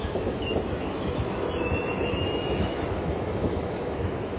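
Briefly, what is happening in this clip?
EP07P electric locomotive and double-deck passenger coaches rolling slowly in at a station as the train arrives.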